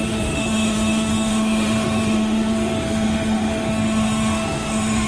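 WS-K1325 CNC router's oscillating knife cutter running as it cuts KT foam board: a steady mechanical buzz with a constant pitched drone.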